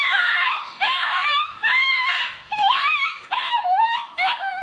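A small dog screaming in a run of about six high-pitched, wavering yelps, each under a second long with short breaks between. These are panicked cries from a dog with a stuffed toy tiger on its back.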